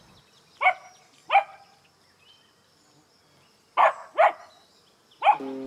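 A fluffy white spitz-type dog barking: five short, sharp barks, two close together, then another two, then a single bark.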